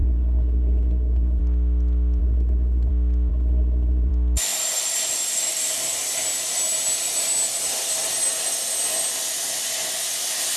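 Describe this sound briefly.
Plasma cutter slicing through the steel C-channel of an old car's X-frame brace.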